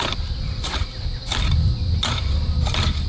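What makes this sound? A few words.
garden hoe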